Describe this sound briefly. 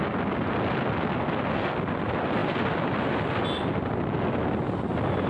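Steady wind rushing over the microphone of a moving motorcycle, mixed with the bike's road noise.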